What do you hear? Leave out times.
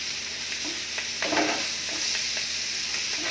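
Onions and green capsicum sizzling steadily as they are stir-fried in a pan over a high flame.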